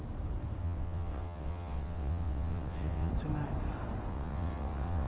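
Steady low rumble of a city street: wind buffeting the microphone and road traffic. A man's voice comes in briefly a little after halfway and again near the end.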